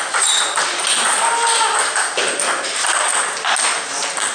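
Celluloid-type table tennis balls clicking and pinging off tables and bats, several sharp knocks at irregular intervals.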